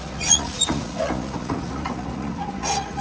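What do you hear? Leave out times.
A tractor-drawn feed wagon running steadily as it feeds out, its cross conveyor discharging chopped silage onto the grass. A few short high-pitched sounds come in over the steady machine noise.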